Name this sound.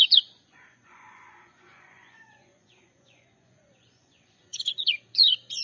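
white-eye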